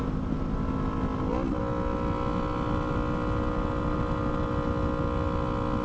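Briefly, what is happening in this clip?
2019 Yamaha R3's 321 cc parallel-twin engine running under way, with a low rush of wind.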